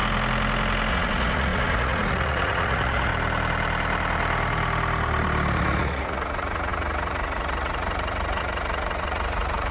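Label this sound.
forklift engine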